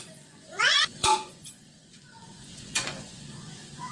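A spoon scraping and stirring rice in a steel pot: scraping strokes at the start, a short rising squeal about a second in, then a sharp metallic clink, with one more scrape near the end.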